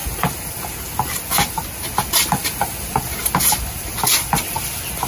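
Tennis ball being hit repeatedly with a racket against a wall in a short rally: sharp pops of the ball off the strings and the wall, about two to three a second at an uneven beat.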